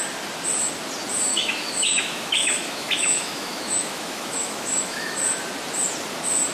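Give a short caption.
Summer woodland ambience.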